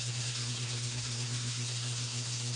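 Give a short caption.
Small model steam engine running fast on steam from a mini boiler, a rapid even chuffing with a loud hiss of steam.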